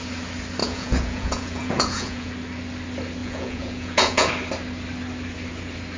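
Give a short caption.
Metal ladle scraping and clanking against a wok and a stainless steel tray as food is scooped out and tipped in, with scattered sharp clanks.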